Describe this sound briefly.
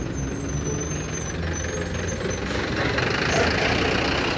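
Motor vehicle engine running in road traffic, heard from inside a car.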